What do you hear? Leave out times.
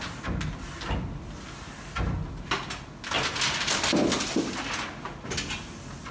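Scattered rubbing, scraping and squeaking of hands pressing and smoothing adhesive smart film against a glass panel, with occasional knocks from an aluminium step ladder.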